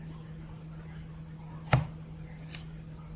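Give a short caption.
Large wood chisel paring and cutting a recess into a timber panel by hand: a few separate short clicks and knocks as the edge cuts into the wood.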